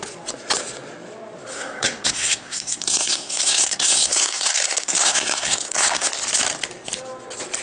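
Foil wrapper of a Panini Titanium hockey card pack being torn open and crinkled by hand. A dense run of crackling starts about one and a half seconds in and dies down about six and a half seconds in.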